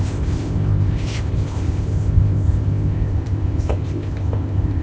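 Rustling of cloth as a chadar is lifted, spread and draped by hand, with a few soft scratchy brushes, over a steady low hum.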